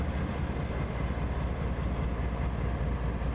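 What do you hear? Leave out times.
Three CSX GE diesel-electric locomotives, an ES44DC and two C40-8Ws, passing close by with their diesel engines running. The engine drone changes as the units go past.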